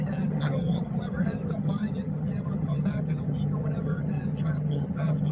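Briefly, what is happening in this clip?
Turbocharged Fox-body Ford Mustang's engine running, heard from inside the cabin while driving.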